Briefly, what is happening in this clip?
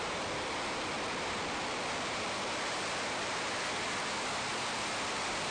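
Honda CBR250R motorcycle at cruising speed: loud, steady wind rush over the GoPro microphone, with the engine running steadily underneath.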